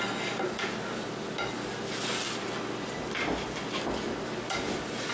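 Plastic slotted spatula stirring scrambled eggs in a skillet, scraping and tapping against the pan. It is faint, with a few light clicks spread through.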